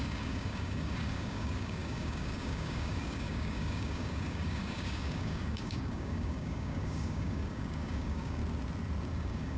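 Handheld gas torch flame burning steadily as it heats a copper pipe fitting for soldering: a constant noise with a low rumble. Two sharp clicks come close together about six seconds in.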